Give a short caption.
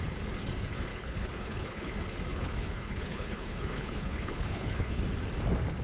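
Wind rumbling on a bike-mounted camera's microphone while cycling along a city street, with road noise underneath.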